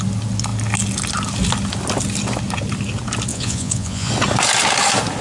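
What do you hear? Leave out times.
Mouth noises of a person biting and chewing a soft-bun roast beef and cheese slider, small wet clicks over a steady low hum from the car's engine idling.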